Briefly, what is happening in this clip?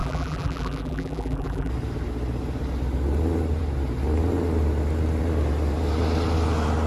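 Engine of a 2020 Shelby GT500, a supercharged V8, running at low speed as the car is driven off the transporter.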